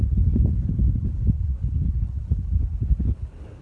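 Wind buffeting a phone microphone outdoors: an uneven low rumble that rises and falls, with a few brief knocks.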